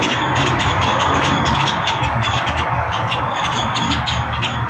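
Birds calling, a dense run of short calls and chatter.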